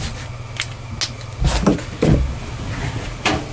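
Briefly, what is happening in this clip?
Cardboard box and packaging being handled.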